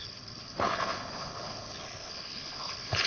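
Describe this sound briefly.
Firecrackers going off, set by plantation workers to scare wild elephants away.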